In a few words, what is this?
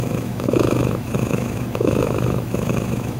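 cat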